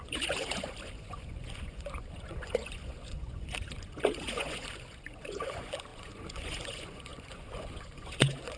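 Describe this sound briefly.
Kayak paddle strokes through calm water.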